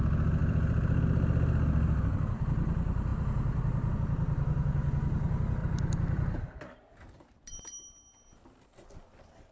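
Honda Rebel 1100's parallel-twin engine running at low speed with a steady pulse, then shut off about two-thirds of the way in; afterwards only faint clicks and a brief high chirp.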